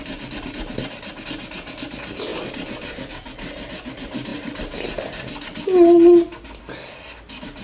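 Pen on paper, scribbling back and forth in many quick scratchy strokes a second as a picture is coloured in, pausing briefly near the end. A short hummed note sounds about five and a half seconds in.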